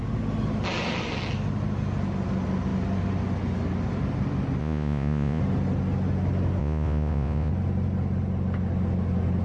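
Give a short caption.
Lexus SC400's 4.0-litre 1UZ-FE V8 idling steadily.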